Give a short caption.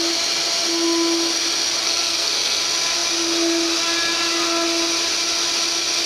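Spindle of a DIY mini CNC router milling a wood relief with a 4 mm router bit, a steady high whine.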